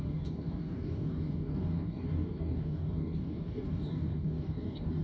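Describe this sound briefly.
Steady low rumble inside the cabin of a Boeing 737-500 on the ground, its CFM56 engines running at low power.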